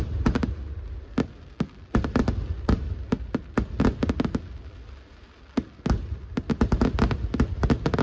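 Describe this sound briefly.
Daytime fireworks barrage: a rapid volley of explosions and crackling bursts.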